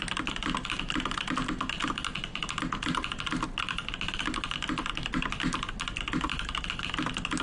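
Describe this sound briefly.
Continuous fast typing on a Bauer 2 mechanical keyboard: lubed Auralite switches in an aluminium plate under GMK keycaps, a dense, steady run of keystrokes without a break.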